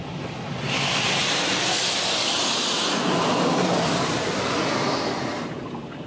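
Laserwash touchless car wash spraying water onto the car, heard from inside the car: a loud, even hiss of spray that comes on about a second in, holds, and fades away near the end as the spray passes.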